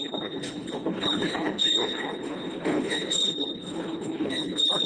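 Heavy corrugated steel door being swung open and shut, its hinges giving a series of high metal-on-metal squeals over a low grinding rumble.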